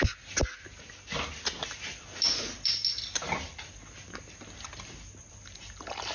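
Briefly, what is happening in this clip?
A man chugging a bottle of beer: the beer glugging and sloshing out of the upended glass bottle as he gulps it down.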